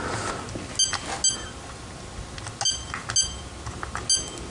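iCharger S6 LiPo charger beeping at each button press while a charge program is selected and started: five short, high beeps, coming as two pairs and then a single one.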